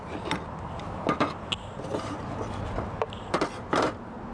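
Steady hiss with scattered sharp pops and crackles from the fire under the tripod grill and the hot, buttered cast iron pan, loudest twice about one and a half seconds in and again near the end.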